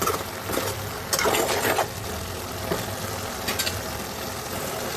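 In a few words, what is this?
cooking pot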